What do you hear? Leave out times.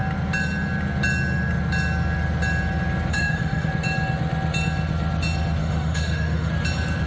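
Diesel switcher locomotive, C&IM No. 31, running loudly as it pulls its passenger train past.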